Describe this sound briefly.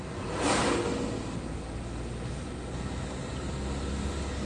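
A car's engine and road noise heard from inside the cabin, a steady low drone.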